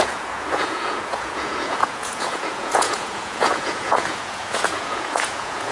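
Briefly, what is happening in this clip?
Footsteps of someone walking over grass and a path scattered with fallen leaves, an irregular run of soft steps with a few sharper ticks standing out.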